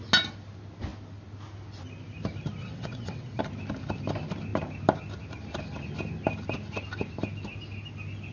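A cleaver chopping red chilies on a round wooden chopping block: irregular knocks of the blade on the wood, a few a second, the loudest just after the start. A steady high trill runs underneath from about one and a half seconds in.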